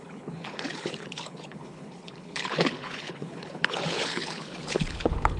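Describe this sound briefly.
A small bucket on a rope being dropped into the sea to draw water: several short splashes and sloshing water, with light clicks and knocks from the bucket and rope.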